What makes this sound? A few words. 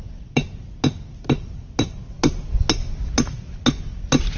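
hammering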